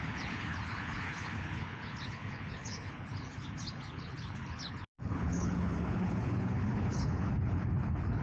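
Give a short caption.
Many birds chirping and calling in the trees, short high calls coming thick and fast over steady background noise.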